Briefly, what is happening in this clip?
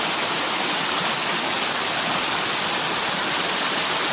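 Shallow river rushing over boulders.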